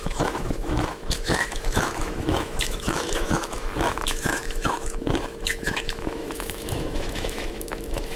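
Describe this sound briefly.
Matcha shaved ice being chewed and crunched close to a clip-on microphone: a dense, continuous run of crisp crackles as the ice crystals are crushed between the teeth.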